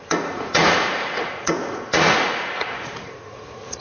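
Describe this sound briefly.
Hammer driving a steel number six taper pin into the lathe's apron lever collar.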